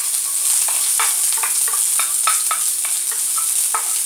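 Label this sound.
frying food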